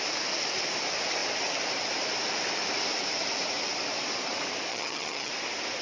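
Waterfall cascading over rocks close to the microphone: a steady rushing of white water.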